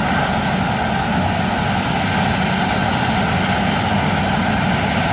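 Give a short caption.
Jet engines of a Batik Air A320-family airliner running steadily at low power as it rolls along the ground.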